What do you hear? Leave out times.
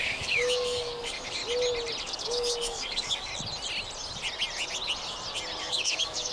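A flock of American goldfinches and house finches twittering and chirping at a seed feeder, with many quick high calls overlapping.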